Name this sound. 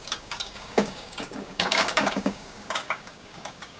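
screws handling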